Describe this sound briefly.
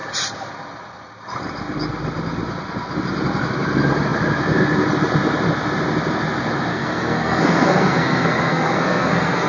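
A military 6x6 truck's Cat 3126 turbo diesel running as the truck drives, its engine note rising and falling, with the steady hiss of water spraying from its sprayers.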